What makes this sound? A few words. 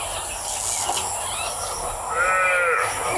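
animal call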